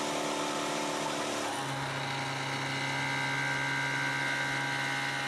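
Small CNC milling machine running, its spindle and cutter milling a brass part: a steady machine hum with several held tones. About one and a half seconds in, the tones shift to a stronger, lower hum with a higher whine above it. The sound cuts off suddenly near the end.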